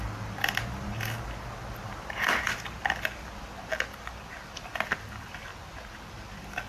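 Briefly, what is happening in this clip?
Dogs chewing, with irregular sharp crunches.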